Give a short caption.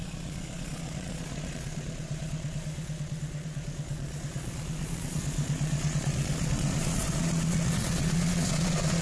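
GE CC 201 diesel-electric locomotive approaching and passing at the head of a container freight train.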